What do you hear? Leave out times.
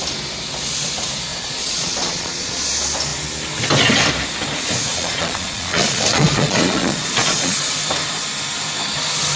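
Soviet L-class steam locomotive (L-2180) standing with steam hissing from around its cylinders and driving wheels.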